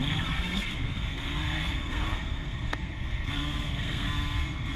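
Dirt bike engine running while riding along a dirt track, its note rising and falling repeatedly as the throttle opens and closes. A single sharp click comes about two and a half seconds in.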